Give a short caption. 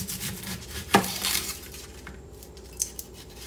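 A chef's knife cutting an onion on a plastic cutting board, with the onion's papery skin rustling as it is pulled off.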